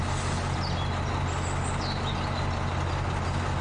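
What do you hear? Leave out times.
Miniature toy concrete mixer's small electric motor running steadily with a low hum and a rattling hiss, its drum turning with wet mortar inside.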